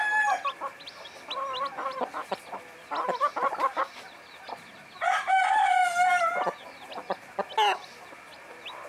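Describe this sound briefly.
Leghorn hen clucking while her chicks peep almost without a break.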